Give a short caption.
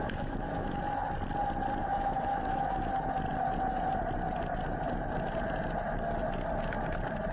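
Electric mountain bike's motor whining steadily at full Turbo assist, over rumbling tyre and wind noise.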